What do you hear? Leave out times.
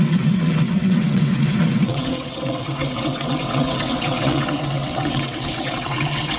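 Tap water running into a plastic watering can in a stainless-steel sink.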